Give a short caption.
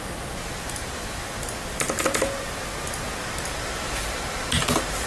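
Clicks from a computer mouse and keyboard.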